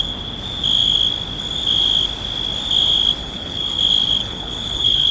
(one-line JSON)
{"title": "Orhei Vechi, Moldova - The Cricket Symphony at Old Orhei", "date": "2018-09-28 20:00:00", "description": "It was at the end of the summer and it started to get cold after the sunset. The recording was done with a Zoom H6 and 2 microphones: Zoom SSH-6 (Shotgun mic) that was hiding in the bushes with the crickets and Shure Sm58 (Omnidirectional mic) some meters away. This is a raw version of the recording. Thank you!", "latitude": "47.31", "longitude": "28.96", "altitude": "118", "timezone": "Europe/Chisinau"}